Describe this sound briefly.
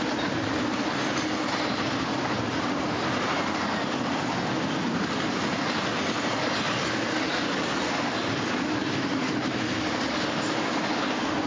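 BNSF double-stack intermodal train led by GE ES44C4 diesel locomotives.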